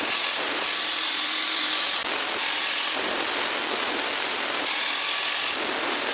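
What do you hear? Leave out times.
Angle grinder with an abrasive disc cutting through a round metal tube along a marked curve, sparking.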